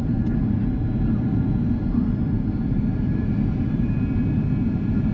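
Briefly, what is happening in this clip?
Steady cabin noise inside a Boeing 767-400ER: a heavy low rush of airflow and engine drone with several steady engine tones above it, and faint high tones that slowly drift in pitch.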